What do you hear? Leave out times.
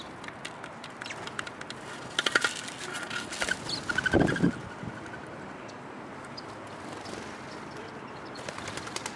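Collared doves' wings flapping and clattering in several short bursts.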